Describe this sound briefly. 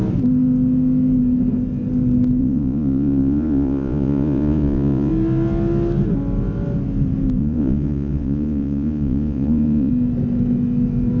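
Lamborghini Huracán Evo's naturally aspirated V10, heard from inside the cabin under way.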